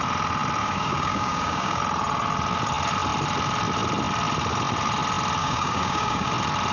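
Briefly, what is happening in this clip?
An engine on a small fishing boat running steadily at idle, with a constant high tone over a low rumble.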